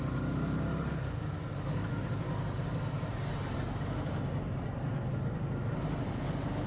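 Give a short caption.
Engine of a homemade three-wheeled all-terrain motorcycle running under way as it is ridden. The engine note shifts a little up and down with the throttle.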